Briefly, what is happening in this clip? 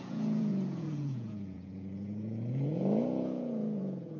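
Mercedes-Benz CLS500 V8 with an aftermarket tuned exhaust accelerating away.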